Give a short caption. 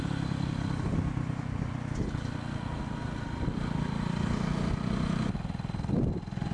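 125cc motorcycle engine running while riding, its pitch stepping up and down several times.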